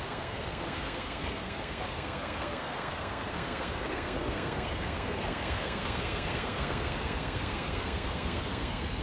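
Ocean surf breaking and churning over coastal rocks: a steady, dense rush of white water.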